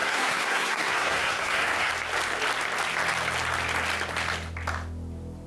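Studio audience applauding, the clapping dying away about five seconds in, with a low steady drone underneath.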